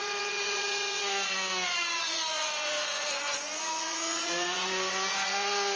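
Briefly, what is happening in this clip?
Woodworking power tool motor running in a workshop.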